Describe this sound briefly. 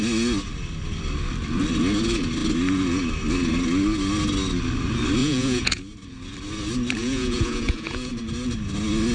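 Honda CR250 two-stroke single-cylinder dirt bike engine revving up and down hard under race load, heard from on the bike.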